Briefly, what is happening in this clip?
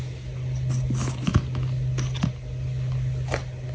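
Hands handling and opening plastic toy packaging: scattered light rustles and clicks.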